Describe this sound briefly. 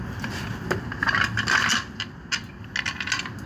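Irregular clicks, taps and small knocks of hand work on a peripheral water pump's terminal box: the cover being taken off and wires handled.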